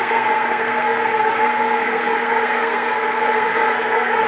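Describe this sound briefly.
Steady machine hum and whir indoors, holding a few fixed pitches without change.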